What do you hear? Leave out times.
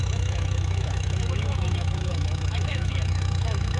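A rock-crawler buggy's engine running steadily at idle, a constant low rumble, with faint voices in the background.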